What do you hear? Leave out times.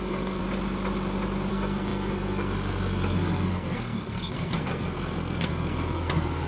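JCB 3DX backhoe loader's diesel engine running, its speed rising and falling several times as the loader digs soil and lifts the bucket.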